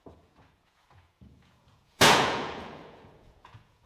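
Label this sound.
bang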